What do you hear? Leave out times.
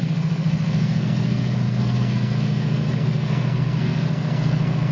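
Class 68 diesel locomotive's V16 engine passing close by with a heavy, steady drone that fades away.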